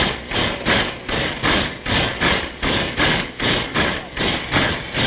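Steam locomotive chuffing in a steady, even rhythm of about five beats every two seconds.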